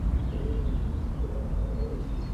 Borbeck - Mitte, Essen, Deutschland - essen, schloß borbeck, path under trees
Im Schloßpark Borbeck auf einem Weg unter Bäumen. Die Klänge der Vögel an einem sonnigen, leicht windigem Frühlingstag. Ein tiefsonoriges Flugzeug kreuzt den Himmel.
In the park of Schloß Borbeck on a path under trees. The sounds of the birds at a sunny but windy spring day. A plane is crossing the sky.
Projekt - Stadtklang//: Hörorte - topographic field recordings and social ambiences